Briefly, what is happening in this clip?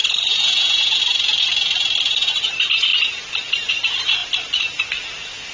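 Animal calls.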